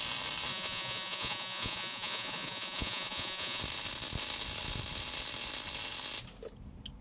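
Electric arc welder's arc sizzling steadily as it runs a weld bead along a cracked tractor seat bracket, then cutting off suddenly about six and a half seconds in.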